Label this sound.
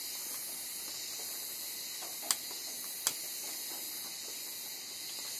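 campfire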